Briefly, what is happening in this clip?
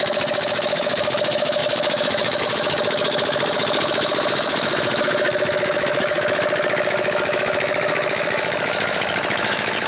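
Engine of a sugarcane crusher being started.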